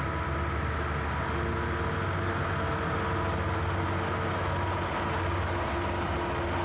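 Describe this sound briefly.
Freight train passing at speed: a long string of box wagons rolls by with continuous wheel-and-rail rumble. Through the first two-thirds a low diesel-locomotive drone and steady tones are heard, fading out as the locomotives move away.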